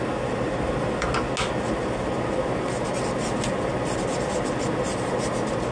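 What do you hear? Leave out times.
Charcoal scratching and rubbing on paper in short strokes, with a few sharp clicks.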